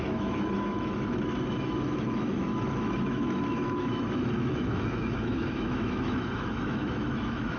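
Railway turntable rotating, its machinery sound amplified through speakers as part of an experimental sound performance. It is a continuous, dense grinding rumble, with a thin steady whine over the first half.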